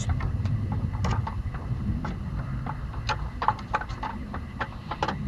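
Two puppies playing through a wooden fence: quick, irregular scratches and taps of paws against the slats and paving, with a low wind rumble on the microphone.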